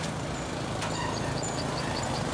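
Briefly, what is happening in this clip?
Roadside traffic noise.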